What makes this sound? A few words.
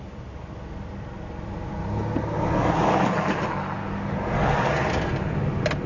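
car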